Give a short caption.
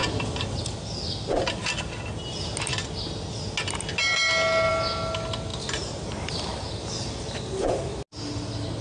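Metal clinks and knocks from a heavy truck clutch pressure plate being handled and lined up on its intermediate plate.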